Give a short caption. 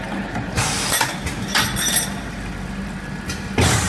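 Automatic double-head tube tapping machine running through its cycle: a steady motor hum.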